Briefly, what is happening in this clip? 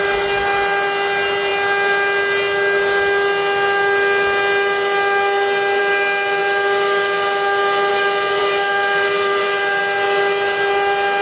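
CNC router spindle running at a steady high-pitched whine as a small bit carves a spiral into a wooden post turning on the rotary axis, with a faint hiss of the cut beneath the whine.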